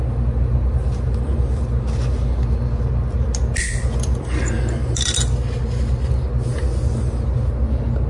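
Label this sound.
ratchet wrench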